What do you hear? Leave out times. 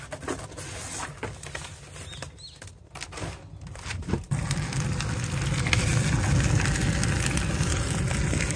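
Cardboard, dry leaves and twigs burning in a steel drum: crackling and popping.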